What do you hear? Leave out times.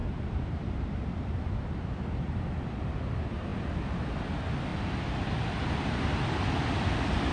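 Steady rush of fast-flowing water, likely rapids, mixed with wind buffeting the microphone.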